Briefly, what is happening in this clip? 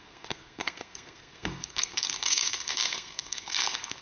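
A foil trading-card pack being torn open and crinkled in the hands.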